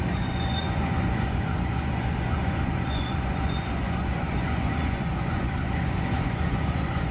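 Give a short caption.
A BNSF GE C44-9W diesel-electric locomotive's engine rumbling steadily as a freight train of autorack cars rolls slowly through the yard, with thin squealing tones from the wheels.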